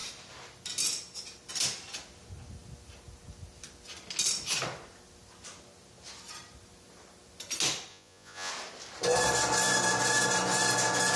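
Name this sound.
bandsaw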